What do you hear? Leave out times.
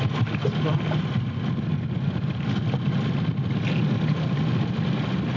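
Boat's outboard motor running steadily at trolling speed, a low even rumble mixed with wind and water noise.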